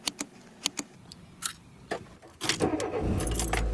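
Keys jangling and a run of sharp clicks from a car door and handle, then about three seconds in the car's engine starts and runs with a steady low hum.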